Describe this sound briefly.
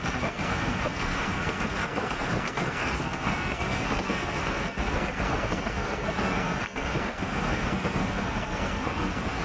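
Pakistan Railways passenger coaches rolling along the track as the train pulls into a station: steady wheel-and-rail noise, heard from aboard the moving train.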